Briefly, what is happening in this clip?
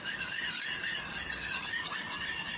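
Spoon stirring sugar into a liquid marinade in a ceramic bowl.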